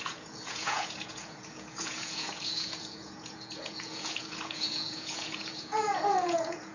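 A bare hand squelching and kneading chicken pieces in a wet yogurt-and-spice marinade in a bowl, making a run of soft, irregular wet squishes. About six seconds in, a brief wavering call that falls in pitch is the loudest sound.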